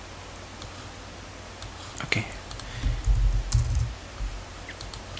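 Scattered computer keyboard clicks as a command is typed, with a few louder low thuds about halfway through.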